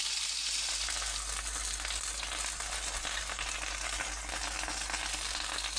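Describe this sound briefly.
Chicken thigh pieces sizzling steadily on a hot cast-iron grill pan.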